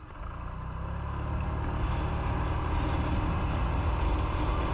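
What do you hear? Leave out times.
Motorcycle engine and road noise while riding.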